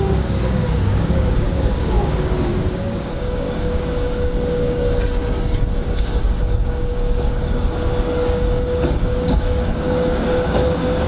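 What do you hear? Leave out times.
GVB trams running past on street track: a steady rumble of wheels on the rails.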